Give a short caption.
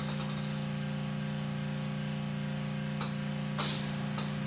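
Scattered metal knocks and clicks as a large off-road tire is worked on a tire-changing machine.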